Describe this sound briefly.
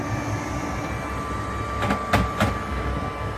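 Robot vacuum cleaner running: a steady motor and brush whine with several held tones, broken by a few short sharp knocks scattered through.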